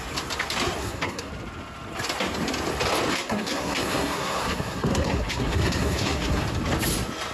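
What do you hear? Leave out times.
Recycling garbage truck working: its engine runs with repeated clanks and knocks throughout.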